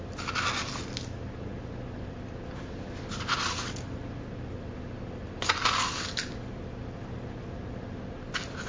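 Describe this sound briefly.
Pinches of coloured salt sprinkled by hand over the top of soap in the mold.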